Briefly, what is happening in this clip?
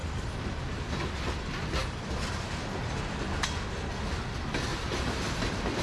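Freight train of covered hopper cars rolling past at close range: a steady low rumble of wheels on rail, with irregular clicks and clacks as the wheels pass over rail joints.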